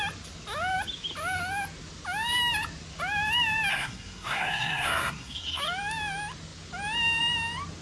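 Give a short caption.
Young puppy crying.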